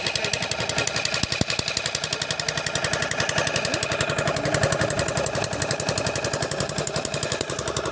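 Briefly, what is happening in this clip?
Boat engine running steadily, a fast, even pulse that does not let up.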